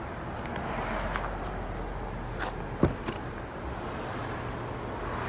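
Car door being unlatched and swung open: a sharp click about two and a half seconds in, followed at once by a short thud, over steady outdoor background noise.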